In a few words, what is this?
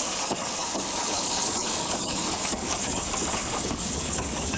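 steam train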